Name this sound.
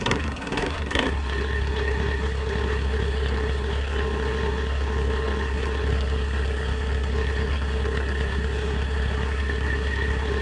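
marine diesel engine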